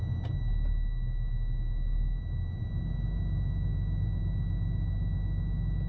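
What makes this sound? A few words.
truck engine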